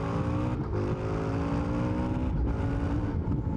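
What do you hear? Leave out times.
2023 Indian FTR Sport's 1203 cc V-twin through its stock exhaust, ridden hard.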